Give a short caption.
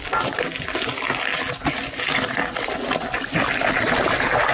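Bicycle tyres rolling through a muddy puddle on a dirt track, water splashing and spattering, growing louder.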